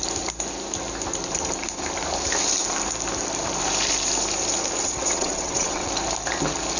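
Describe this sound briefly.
Cut potato sticks deep-frying in a pan of hot oil: a steady, vigorous sizzle and bubbling. The potatoes are still pale, in the early stage of frying, when the water in them is boiling off fastest.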